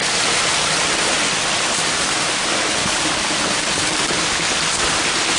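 Steady rush of falling water, an even hiss. From about one and a half seconds in, footsteps on leaf litter and stones, about one a second.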